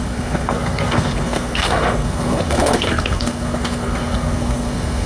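A man drinking liquor from a bottle: faint sloshing of liquid and swallowing, over a steady low hum.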